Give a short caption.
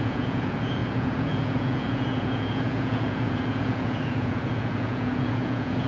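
Ward LaFrance Series 2 wrecker's engine idling steadily, a low even hum with no change in speed.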